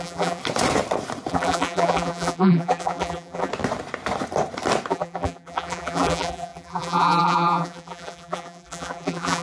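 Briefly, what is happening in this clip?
Paper padded mailer with a bubble-wrap lining being torn open and handled: dense, irregular crinkling and crackling of paper and plastic bubble wrap, with a few sharper tearing rips.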